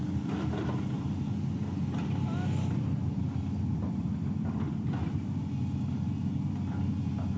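LiuGong crawler excavator's diesel engine running steadily under working load as the arm and bucket move, with a few short clatters and cracks along the way.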